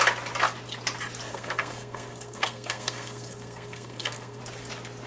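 Hands rubbing olive oil into a rack of raw pork spare ribs: irregular wet squelches and slaps of palms on oily meat.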